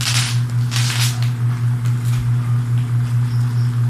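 Two short plastic rustling, clicking bursts in the first second or so as the clear waterproof housing of an action camera is handled and opened, then fainter handling ticks, over a steady low hum.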